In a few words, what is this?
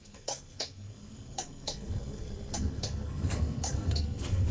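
turn signal relay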